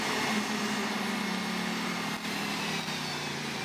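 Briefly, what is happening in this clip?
Detroit Diesel 6V92TA two-stroke V6 diesel of a 1994 Nova Bus Classic pulling away, its pitch rising and falling as it accelerates.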